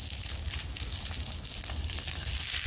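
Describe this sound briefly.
Egg sizzling and crackling in a small frying pan, just after being flipped.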